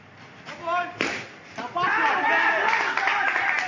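Several people shouting and calling out over each other during a street game, loud from about halfway through. Just over a second in, one voice calls and a single sharp knock sounds.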